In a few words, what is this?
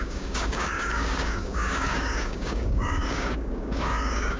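bird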